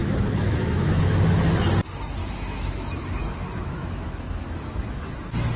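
Road traffic noise, with vehicle engines running nearby. It drops abruptly about two seconds in and jumps back up near the end.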